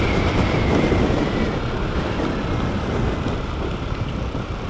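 Wind noise on the microphone of a moving motorcycle, over the low rumble of the bike, slowly growing quieter.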